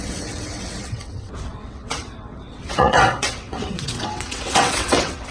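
Dishes and utensils clinking and knocking during breakfast preparation, in irregular knocks with the loudest about two and a half seconds in.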